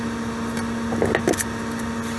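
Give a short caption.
A cordless drill running in several short bursts, drilling and driving a deck screw at an angle into a wooden board.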